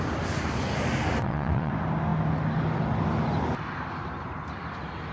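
Steady rumble of road traffic from the nearby interstate, with a passing vehicle's hum in the middle; it drops a little quieter about four seconds in.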